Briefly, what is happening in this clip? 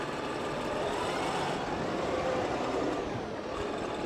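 Fendt 930 Vario tractor running under load while pulling a six-furrow Lemken reversible plough, its engine and drive tones rising and falling in pitch.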